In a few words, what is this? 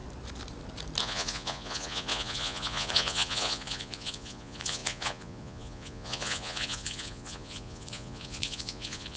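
plastic bag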